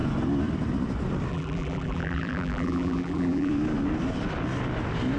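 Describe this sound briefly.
Yamaha motocross bike's engine heard from on board, loud and continuous, its pitch repeatedly climbing and dropping as the rider works the throttle and gears around the track.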